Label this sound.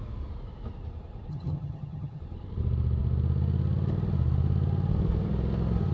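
motorcycle engine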